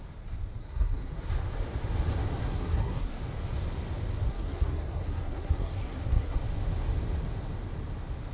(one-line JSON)
{"title": "Baishawan Beach, New Taipei City - Sound of the waves", "date": "2016-04-17 07:03:00", "description": "at the seaside, Sound of the waves", "latitude": "25.28", "longitude": "121.52", "timezone": "Asia/Taipei"}